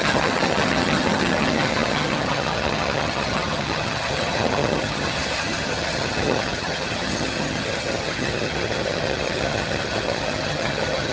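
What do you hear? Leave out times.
Union Pacific freight train passing with GE diesel locomotives in the lead.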